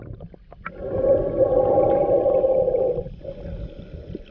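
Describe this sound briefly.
Shallow seawater splashing and sloshing around a camera held at the waterline, with muffled gurgling whenever it dips under the surface.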